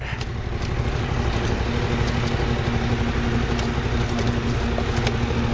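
Suzuki V-Strom 1050's V-twin engine running steadily at low revs as the motorcycle rolls down a steep dirt track, over a steady haze of tyre and gravel noise with a few faint ticks.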